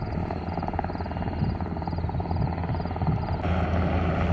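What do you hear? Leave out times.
U.S. Navy Seahawk helicopter approaching, its rotor and turbine noise growing steadily louder.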